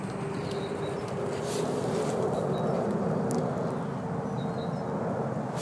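Outdoor ambience: small birds chirping briefly now and then over a steady low hum.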